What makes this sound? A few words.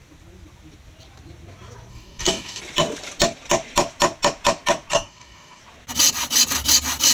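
hammer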